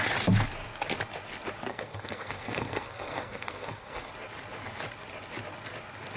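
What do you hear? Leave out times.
Handling noises.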